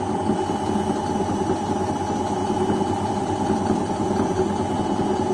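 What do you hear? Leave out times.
Beko front-loading washing machine spinning its drum steadily at speed, a constant motor whine and hum with no change in pitch: the spin of a cotton programme set to 600 rpm.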